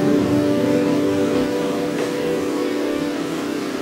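Soft sustained notes from a piano, guitar and reed trio ringing on and slowly fading as a quiet improvised piece dies away, with a faint click about two seconds in.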